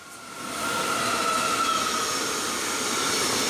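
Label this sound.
freight train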